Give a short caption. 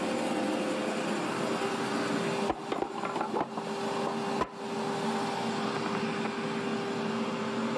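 Band saw running steadily as its blade cuts through the sides of a wooden box, separating the lid from the base.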